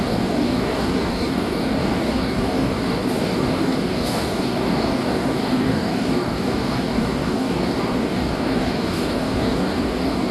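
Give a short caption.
Diesel engine of a standing train running at idle: a steady hum at an even level.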